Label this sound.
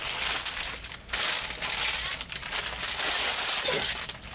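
plastic bag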